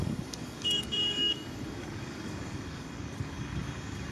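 A vehicle horn beeps twice, a short beep and then a slightly longer one about a second in, over a steady low background rumble.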